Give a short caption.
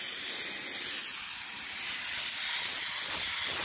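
Handheld sandblasting gun blasting abrasive onto a steel truck fender to strip out pinpoint rust: a loud, high hiss.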